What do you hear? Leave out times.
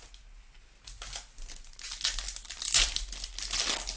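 Foil trading-card pack wrappers crinkling and being torn as cards are handled, in several rustling bursts.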